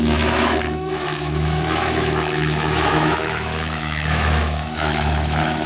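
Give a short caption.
Agile 7.2 RC helicopter in flight: a steady rotor drone with a whine on top, swelling and fading as it flies its passes.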